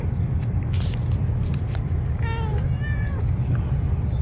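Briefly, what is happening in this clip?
Stray cats meowing.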